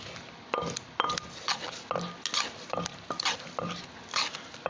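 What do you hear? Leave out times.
A wooden pestle pounding and a spoon scraping in a mortar, mixing a wet tomato-and-chilli som tam dressing with the sauce just added.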